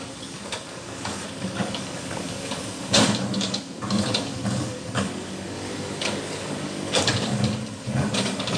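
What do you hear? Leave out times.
Car engines running at low speed as cars creep past one after another, over a steady background of traffic noise, with occasional sharp knocks.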